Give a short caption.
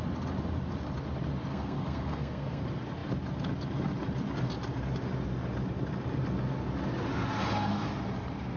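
Car engine and road noise in a steady low drone.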